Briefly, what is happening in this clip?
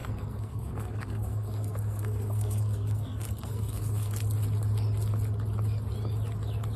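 Guinea pigs crunching hard feed pellets from steel bowls: many quick, irregular crunches over a steady low hum.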